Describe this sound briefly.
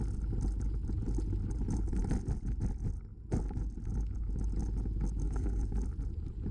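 Steady low rumble of wind buffeting the microphone and bicycle tyres rolling over a packed dirt and gravel trail while riding.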